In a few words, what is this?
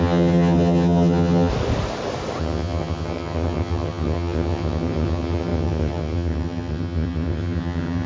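wind and surf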